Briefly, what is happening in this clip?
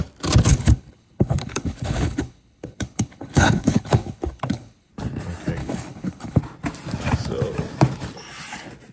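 A cardboard shipping box being cut open and unpacked by hand: irregular scraping, tearing and knocking.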